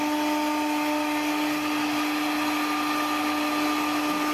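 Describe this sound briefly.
CNC router spindle running steadily while milling a hardwood cutting board: a loud, steady whine over the hiss of the bit cutting wood.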